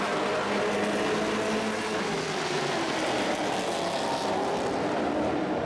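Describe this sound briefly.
Dirt-track race trucks' engines running hard around the oval. Several engine notes overlap, each rising and falling in pitch as the trucks accelerate down the straights and back off for the turns.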